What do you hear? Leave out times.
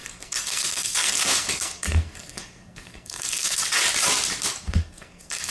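Foil trading-card pack wrappers (Bowman Chrome hobby packs) being torn open and crinkled by hand, one pack after another.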